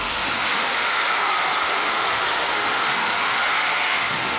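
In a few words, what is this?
freight train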